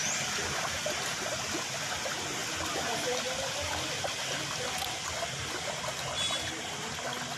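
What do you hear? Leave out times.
Steady trickle of running water, an even hiss with fine crackle throughout and a couple of short ticks.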